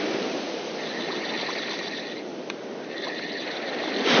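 Surf washing on the shore, with the whine of a spinning reel being cranked in two short spells, about a second in and again just after three seconds, as a lure is worked with a twitch-and-pause retrieve. The surf swells louder near the end as a wave comes in.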